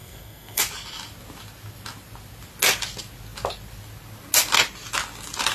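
Scissors snipping through a die-cut honeycomb cardstock panel backed with adhesive sheet: single sharp snips a second or two apart, then a quicker run of smaller snips near the end.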